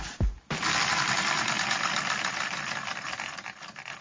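LEGO V-twin vacuum engine with its timing chain off, spun by hand at the flywheel and turning freely: a couple of short knocks, then from about a second in a fast, even plastic clatter that slowly fades as it coasts down.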